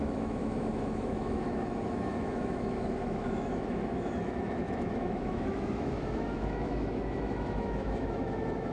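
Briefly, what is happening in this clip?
Diesel-electric locomotive engines running close by: a steady, loud mechanical drone whose engine tones drift slowly up and down in pitch.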